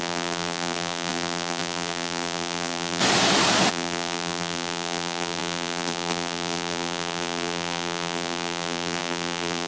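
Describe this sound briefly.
Water gushing through a canal lock gate and cascading into the lock chamber below: a steady rushing.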